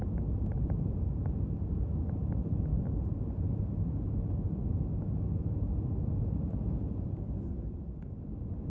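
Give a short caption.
Steady low road and engine rumble heard inside a moving car's cabin at highway speed.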